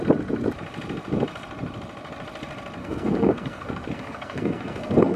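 Kubota ZT155 single-cylinder diesel engine of a two-wheel walking tractor running steadily while ploughing a flooded rice paddy. Gusts of wind buffet the microphone several times, loudest near the start and near the end.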